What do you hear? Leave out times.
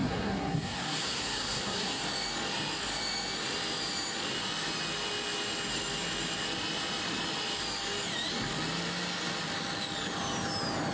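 Handheld corded electric drill running as it bores holes through a plastic water tank. Its whine wavers in pitch and comes in three long runs, over a steady faint hum.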